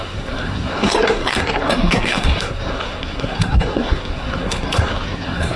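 A quick run of sharp clicks and knocks about a second in, lasting around a second and a half, then a few single knocks a little later.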